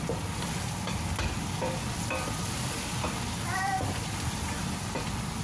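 Wooden spoon stirring gizzards and vegetables frying in butter in a stainless steel pot: a steady sizzle with scattered knocks and scrapes of the spoon against the pot, the sharpest about one and a half seconds in.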